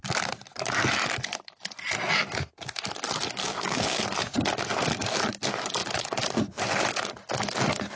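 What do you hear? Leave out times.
Soft rustling of a paper sheet being handled.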